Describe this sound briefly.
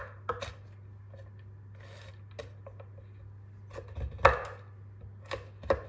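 Chef's knife chopping walnuts and a bar of chocolate on a bamboo cutting board.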